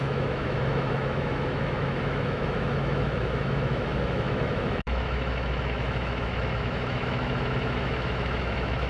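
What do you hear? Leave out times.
Heavy diesel engines of the emergency vehicles idling steadily, a continuous low hum with broad engine noise over it.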